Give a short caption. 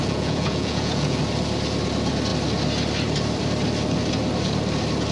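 Ford 8N tractor's four-cylinder flathead engine running steadily on its new replacement carburetor. Over it, the rear box blade scrapes gravel and dirt with a continuous crunching hiss.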